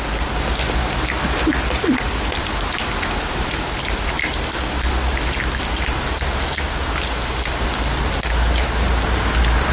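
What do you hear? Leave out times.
Boston Terrier chewing a dental stick: irregular sharp crunching clicks and mouth smacks as his jaws work.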